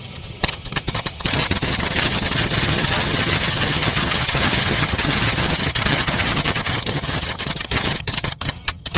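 Black Cat Cat Tails fireworks, 30-inch strands of crackling composition, going off as a dense crackle of loud, rapid cracks. The cracks start scattered, run together into an unbroken crackle within the first couple of seconds, and thin to separate cracks near the end.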